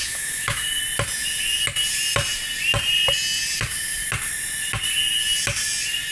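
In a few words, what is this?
bamboo chopping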